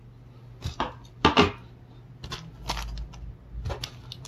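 A few sharp knocks, then a run of small clicks and crinkles: drone parts handled on a hard tabletop and a small plastic zip bag of spare screws and nuts picked up and opened.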